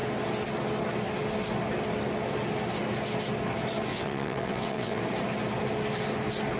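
Felt-tip marker writing letters on lined notebook paper: a run of short, irregular scratchy strokes, faint, over a steady low hum.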